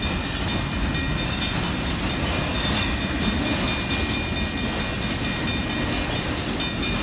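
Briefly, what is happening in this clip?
Railroad crossing bell ringing.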